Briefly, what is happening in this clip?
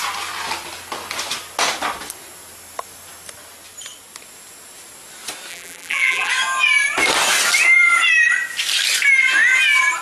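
Orange tabby house cat meowing with a paper card held in its mouth.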